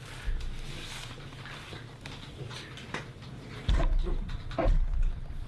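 Low thumping and rumbling handling noise from the camera being adjusted and reframed, with one bump about half a second in and a louder stretch of knocks and rumble in the second half.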